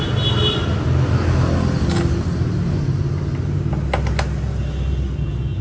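Steady low rumble, with a few sharp clicks about two and four seconds in as the knobs on a Guinness SPA-306 karaoke mixing amplifier are turned by hand.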